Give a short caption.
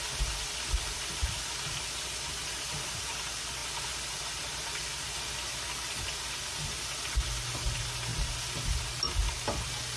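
Garlic-buttered slice of French bread frying in a skillet at medium heat, a steady sizzle.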